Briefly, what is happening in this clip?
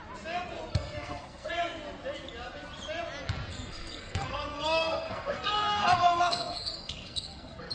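Basketball game in a gym: the ball dribbling and bouncing on the hardwood court under a steady hubbub of players' and spectators' voices and shouts.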